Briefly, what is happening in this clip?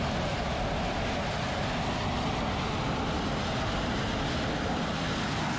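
Dassault Rafale's twin turbofan jet engines running on a carrier catapult.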